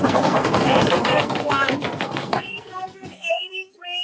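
A fast drum roll of densely packed strikes that stops about two and a half seconds in. Excited voices then shout and whoop.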